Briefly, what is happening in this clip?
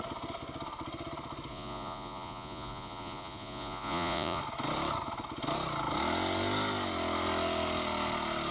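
Dirt bike engine running under throttle while riding a trail.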